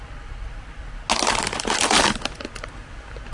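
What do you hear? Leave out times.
A paperboard snack box being opened.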